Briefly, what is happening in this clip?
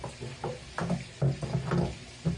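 Pipe wrench tightening a threaded flange fitting in a plastic drum: a run of irregular knocks and clicks of the wrench and fitting against the drum.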